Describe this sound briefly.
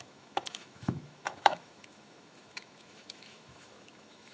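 Light, scattered clicks and taps of small lock pins and cylinder parts being handled and set down in a plastic pin tray.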